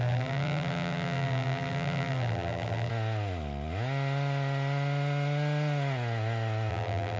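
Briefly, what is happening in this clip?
Two-stroke chainsaw at full throttle ripping lengthwise through a large pine log in a chainsaw mill. Its engine pitch sags and recovers several times under the load. The operator finds the chain too dull for this cut.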